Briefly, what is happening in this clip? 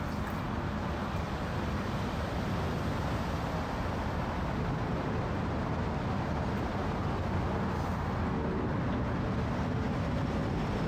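Steady low rumble of boat engines running at a ramp.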